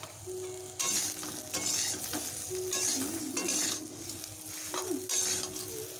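A metal spatula scrapes and stirs mango pieces around a metal pan as they sizzle in hot oil. The scraping strokes start about half a second in and come roughly once a second.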